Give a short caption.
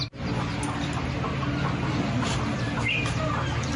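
Birds chirping.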